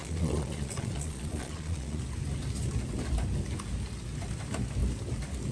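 Thunder rolling in a long, deep rumble during a thunderstorm, with scattered raindrops ticking close by.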